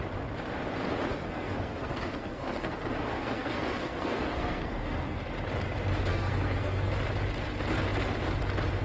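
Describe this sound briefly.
Storm wind and heavy rain of a microburst blowing across a sailboat's cockpit, a dense steady rush.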